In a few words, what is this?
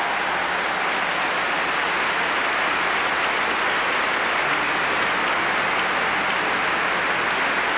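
audience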